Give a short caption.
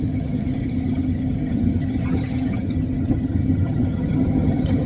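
Steady low rumble of a car's engine running, heard from inside the car.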